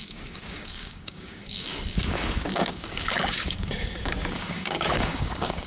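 Spinning reel cranked by hand, with several short, louder scrapes from about two seconds in.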